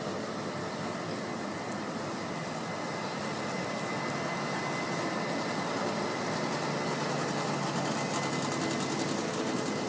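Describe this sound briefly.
Case IH 9120 combine harvester and the tractor alongside it running under load in the field: a steady, dense machinery din of engines and threshing with a thin high whine, growing slowly louder.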